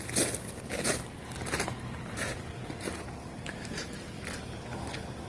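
Footsteps crunching on gravelly dirt, a short crunch every half second or so, fading toward the end.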